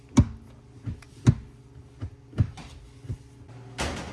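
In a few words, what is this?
gear shifter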